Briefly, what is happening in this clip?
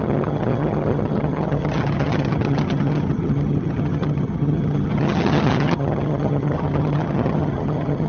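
Heavy wind buffeting on the microphone of a moving motorcycle, over the steady running of a Bajaj Pulsar 150's single-cylinder four-stroke engine as it rides along.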